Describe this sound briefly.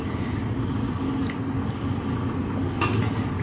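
Metal spoon clinking and scraping against a ceramic soup bowl as broth is spooned up, a few scattered clinks over a steady low hum.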